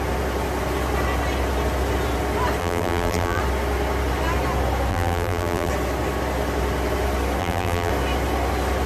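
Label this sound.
boat engine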